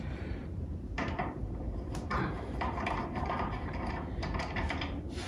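Mostly near silence, with a few faint, scattered light clicks and knocks of hand tools and metal parts as a brake caliper bolt is worked out of a motorcycle's front disc brake.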